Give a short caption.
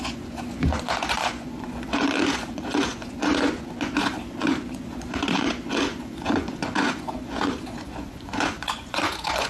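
Hard ice cubes being bitten and chewed: loud, rapid crunches in dense clusters.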